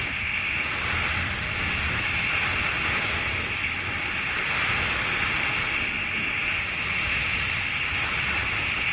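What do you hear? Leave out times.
Rushing wind noise on a helmet camera's microphone during a fast speedriding descent on skis, with skis hissing over snow.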